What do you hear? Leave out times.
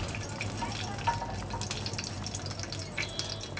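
Mustard seeds crackling in hot oil in a small pan: a steady sizzle with scattered sharp pops.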